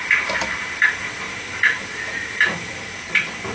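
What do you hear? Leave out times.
A Class 37 model locomotive's sound decoder, heard through its small onboard speaker.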